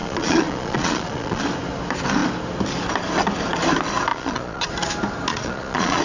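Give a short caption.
Steel spatulas scraping, rubbing and tapping on a metal ice cream roll cold plate as the frozen cream mixture is spread and smoothed into a thin, even sheet.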